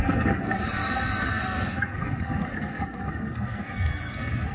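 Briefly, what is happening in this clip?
Scuba regulator breathing heard underwater.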